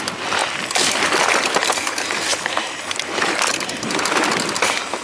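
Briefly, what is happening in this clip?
Mountain bike riding over a dirt woodland trail, heard through a camera mounted on the bike.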